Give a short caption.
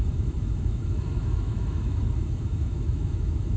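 Steady low rumble with a hiss and a faint high whine over it: the recording's background noise, with no distinct event.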